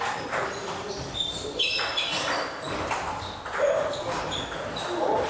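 Table tennis balls clicking and pinging irregularly on tables and bats from several tables in play, echoing in a large hall.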